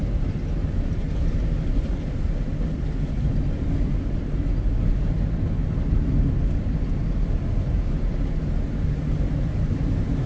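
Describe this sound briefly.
Car driving at steady speed: a continuous low rumble of road and engine noise.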